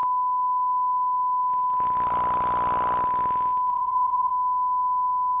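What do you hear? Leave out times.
Steady 1 kHz sine test tone recorded on a VHS tape, one unchanging pitch.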